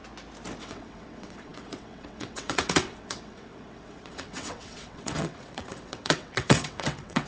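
Vinyl car-wrap film crinkling and snapping as it is handled and squeegeed onto a car hood: a run of sharp clicks, a cluster about two and a half seconds in and denser clicking through the second half.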